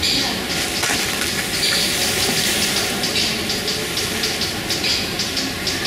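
Wooden beehive frame scraping and knocking against the hive box and a metal hive tool as the frame is lowered back in and pressed into place. The sound is a run of scratchy rustles and small clicks, with one sharp click about half a second in.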